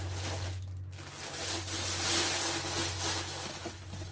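Cardboard box and its packaging rustling and scraping as sunglasses are lifted out, over a steady low hum.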